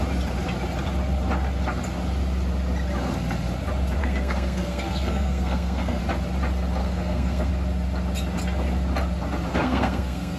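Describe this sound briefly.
Kobelco SK140 hydraulic excavator's diesel engine running steadily while the arm and bucket are worked, with occasional knocks and clinks.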